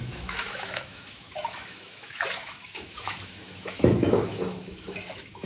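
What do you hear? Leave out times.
Metal ladle scooping and pouring hot paye broth in a large aluminium pot, the liquid sloshing and splashing in irregular bursts.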